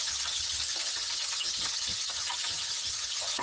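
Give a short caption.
Knife slicing an onion on a wooden cutting board.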